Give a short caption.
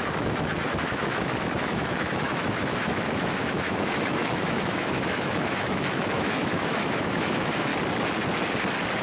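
Steady wind rush over the microphone of a motorcycle-mounted camera riding at road speed, with the BMW R nineT's running engine beneath it.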